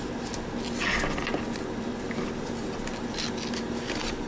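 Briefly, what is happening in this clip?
Origami paper being folded and creased by hand.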